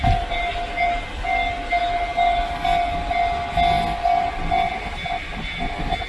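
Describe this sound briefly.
Railway level-crossing alarm on the Enoden line ringing steadily.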